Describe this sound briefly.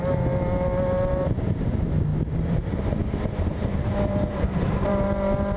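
Mazda Miata's engine being driven hard, its pitch climbing steadily and dropping back sharply at each shift or lift, several times over.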